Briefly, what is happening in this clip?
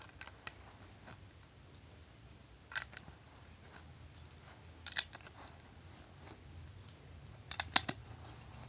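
LEGO plastic pieces clicking as white tiles are handled and set onto a LEGO plate.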